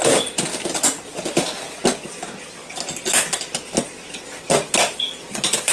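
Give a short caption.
Aluminium makeup train case being shut and latched: a string of irregular sharp metallic clicks and clacks as the trays fold in, the lid closes and the latches are worked.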